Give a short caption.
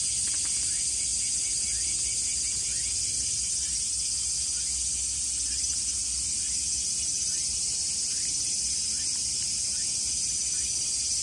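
Dense chorus of insects.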